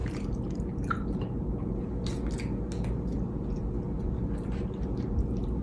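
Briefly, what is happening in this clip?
A person chewing and eating, with many small scattered mouth clicks, over a steady low room hum.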